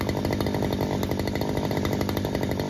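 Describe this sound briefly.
Robin NB351 two-stroke brush cutter engine revving rapidly up and down.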